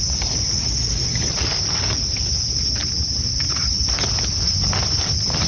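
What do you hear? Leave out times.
A steady, high-pitched chorus of forest insects, with light rustling and crackling of dry leaf litter as mushrooms are dug out by hand and cut with a knife.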